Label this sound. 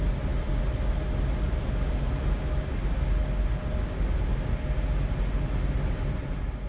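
pickup truck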